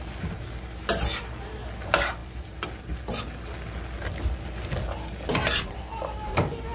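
A metal spoon stirring diced potatoes into ground beef and carrots in a stainless steel pan, scraping and clinking against the pan about ten times at uneven intervals, over the steady sizzle of the mixture cooking.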